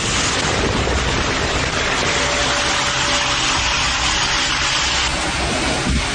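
Storm wind and heavy rain: a steady, dense rush of noise with low wind rumble on the microphone. A little before the end it changes abruptly to a different recording of pouring rain.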